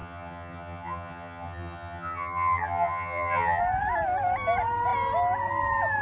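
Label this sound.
wolf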